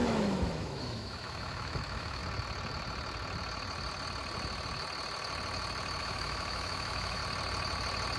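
Mercedes-Benz OM906LA 6.4-litre diesel engine coming down from raised revs: its pitch falls and it gets quieter about half a second in. It then idles steadily with a thin high whine.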